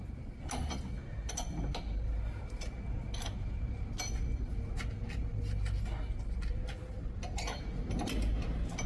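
Irregular metallic clicks and ticks from hand tools as the front brake caliper of a BMW R1200GS Adventure is unbolted, over a steady low hum.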